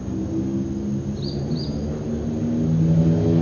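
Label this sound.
vehicle engine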